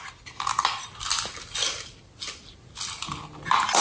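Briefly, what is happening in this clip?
Small hard plastic cases and jars handled and clicked open, and sequins shaken out of a plastic bottle onto slime. Short scattered bursts of clicking, rattling and rustling, with brief pauses between.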